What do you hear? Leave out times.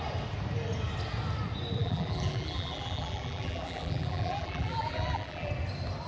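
Indoor basketball game.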